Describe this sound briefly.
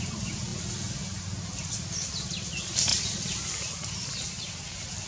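Forest ambience: a steady low rumble.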